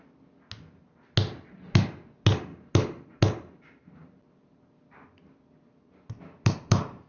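A hammer taps on a wooden stick to press a new bearing into a quad skate wheel. One light tap is followed by five firm taps about two a second. After a pause come two more firm taps among a few lighter ones.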